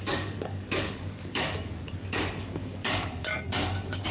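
Hammer blows on metal, about seven sharp strikes at a fairly steady pace of roughly one every two-thirds of a second, over a low steady hum.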